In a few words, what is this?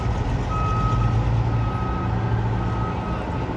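reversing alarm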